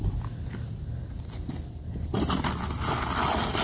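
Gritty scraping of a trowel working dry concrete mix in a plastic mixing tub, starting a little over halfway in.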